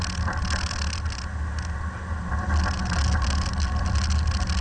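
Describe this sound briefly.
Land Rover driving slowly on a slushy gravel mountain track: a low, steady engine and road rumble with irregular crackling and scraping from the tyres on the wet slush and grit.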